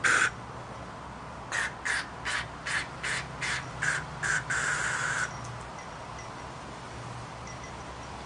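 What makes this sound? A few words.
aerosol spray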